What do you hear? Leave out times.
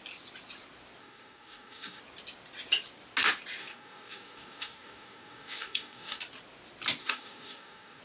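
Baseball cards and clear plastic penny sleeves being handled: irregular faint crinkles and flicks as cards are slid into the sleeves and set down, with a few sharper clicks.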